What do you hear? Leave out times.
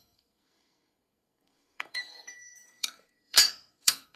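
A hand hammer striking a punch to put the pivot hole through a steel tong blank on the anvil.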